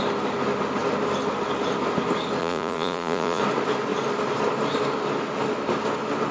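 Steady road noise inside a moving car's cabin at highway speed: a continuous rumble of tyres and engine with a faint steady hum and scattered light ticks.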